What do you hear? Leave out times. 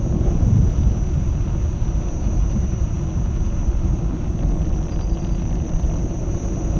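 Wind buffeting the microphone and tyre noise from a Kingsong KS14 electric unicycle rolling over pavement, a steady uneven rumble, with a thin high whine held steady above it.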